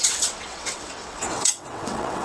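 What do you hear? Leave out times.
Up-and-over garage door being opened.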